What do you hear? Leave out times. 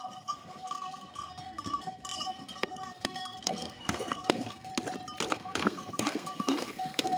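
Sheep bells clanking and ringing all through. Over them come repeated knocks and splashes from a wooden stick jabbing at a stone water trough, breaking up the thin ice so the sheep can drink.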